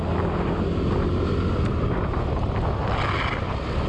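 Wind buffeting hard on the microphone of a moving motor scooter, a loud steady rumble with the scooter's running noise underneath. A brief brighter rush comes about three seconds in.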